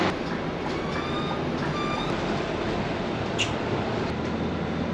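Steady engine and road noise inside a moving articulated city bus, with a faint rising whine about one to two seconds in.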